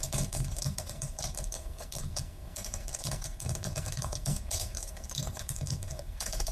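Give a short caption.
Computer keyboard being typed on in quick, irregular runs of faint key clicks.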